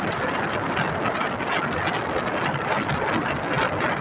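Steady rushing noise inside a truck cab.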